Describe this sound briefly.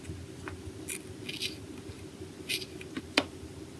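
Tiny knife chopping green onions on a miniature wooden cutting board.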